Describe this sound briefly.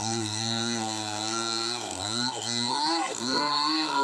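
Petrol chainsaw revving up and down over and over.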